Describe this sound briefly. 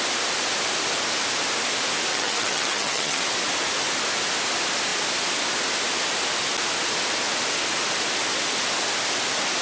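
Open-squelch FM receiver hiss from an SDR# software radio tuned to a 10 m FM repeater channel near 29.52 MHz with no carrier present. It is a steady rush of white noise, strongest in the high pitches, showing that the repeater is off the air between transmissions.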